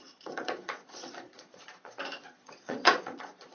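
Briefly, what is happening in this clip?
Wood being worked by hand.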